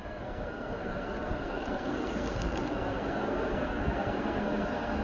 Sound effects > Vehicles
A Tram passes by
Tram, Passing